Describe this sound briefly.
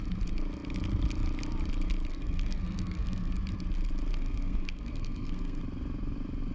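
Small motorcycle engine running at a steady cruise on a dirt road, heard from the bike itself, its note shifting a little as the speed changes, with wind noise on the microphone.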